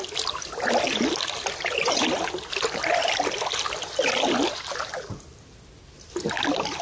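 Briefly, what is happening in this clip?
Kayak paddle strokes in calm water: the blades dip and splash.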